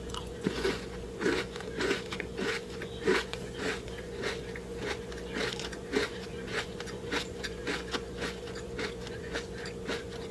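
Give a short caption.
Close-up chewing of a puffed-grain chocolate crunch bar.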